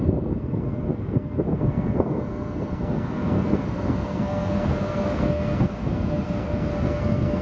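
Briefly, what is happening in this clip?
Three-section 3ES5K electric freight locomotive hauling a mixed freight train past and away, a loud, continuous rumble and clatter of wagon wheels on the rails.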